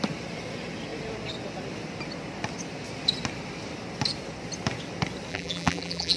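Basketball bouncing on an outdoor hard court during a pickup game: irregular sharp thuds, sparse at first and more frequent in the second half, with a few short high squeaks near the end.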